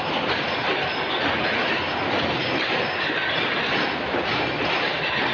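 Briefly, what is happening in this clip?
Mild-steel chain-making machines running: a steady, dense metallic clatter of rapid clicks and knocks.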